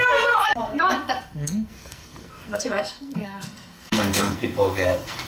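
Excited voices of a small group shouting and laughing, with a few light clinks and knocks in a quieter stretch in the middle. The voices get loud again near the end.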